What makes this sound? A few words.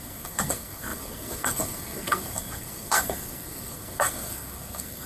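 sticker peeling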